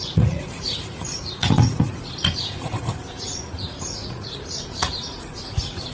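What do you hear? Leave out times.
Small birds chirping over and over in the background.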